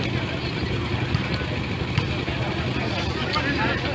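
Volleyball match natural sound: a steady crowd murmur over a low hum, with two sharp smacks of the ball being struck, about one and a half seconds in and again just after two seconds. A few faint shouts come near the end.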